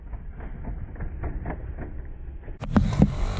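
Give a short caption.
Muffled rustling with irregular clicks.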